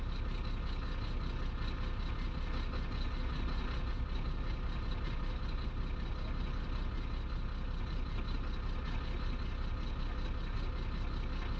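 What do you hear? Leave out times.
Chenglong truck's diesel engine idling steadily, heard from inside the cab while the truck stands still.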